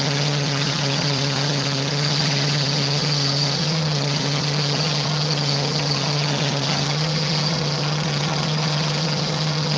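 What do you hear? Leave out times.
Front-engine dragster's V8 running loud and steady at a fast idle.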